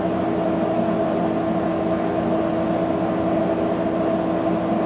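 Steady mechanical hum with a couple of held tones over a constant hiss: the room tone of a running appliance.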